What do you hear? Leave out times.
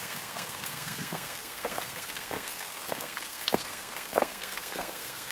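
Steady rain falling.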